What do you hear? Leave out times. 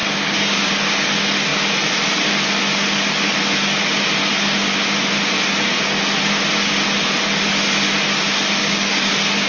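Liquid boiling hard in a black steel pan on an electric hob: a steady bubbling hiss that holds level throughout, over a constant low hum.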